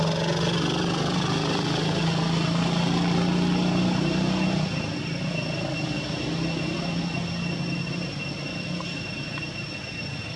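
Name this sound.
vehicle engine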